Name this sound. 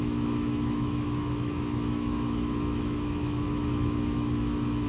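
machine hum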